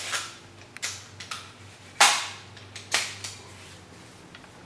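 Spring-powered bolt-action VSR-10 airsoft sniper rifle, with upgraded piston and spring, being worked and fired. A series of sharp clicks and snaps, the loudest one about two seconds in.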